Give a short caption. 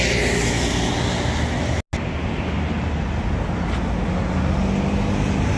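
Steady road traffic on a busy city street: car engines humming and tyres hissing.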